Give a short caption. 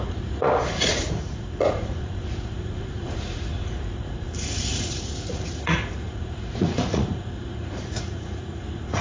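Wooden pestle pounding garlic and dried chilli in a wooden mortar.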